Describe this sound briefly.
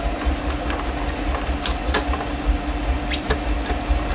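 Light plastic clicks and ticks from an opened Epson L3110 inkjet printer's mechanism as its paper-feed gear and roller are turned by hand, over a steady low hum.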